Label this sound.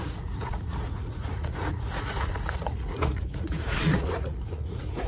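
zipper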